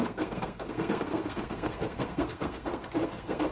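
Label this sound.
hacksaw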